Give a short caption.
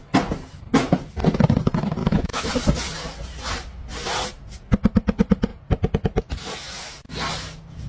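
Cardboard helmet box being handled and opened: taps, scrapes and flap movements of the cardboard.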